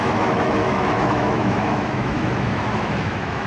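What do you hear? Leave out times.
A road vehicle passing by.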